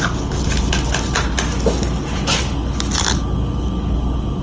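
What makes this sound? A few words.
paint cup handling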